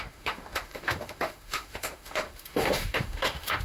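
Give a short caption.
Mason's trowel knocking on concrete blocks as they are set in mortar.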